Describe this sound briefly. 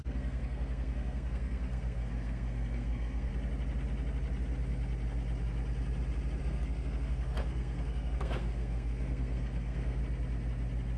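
Diesel engine of compact earth-moving machinery, a mini excavator and skid steer, running steadily at working speed.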